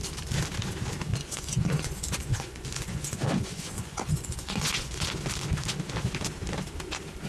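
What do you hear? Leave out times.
Dried pasted gym chalk blocks being crushed and crumbled: irregular crunching and crackling.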